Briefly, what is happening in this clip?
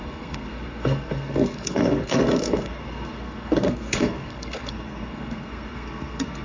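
Wooden spoon knocking and scraping against a ceramic bowl as thick yogurt is scooped into it, a run of soft uneven knocks and clinks.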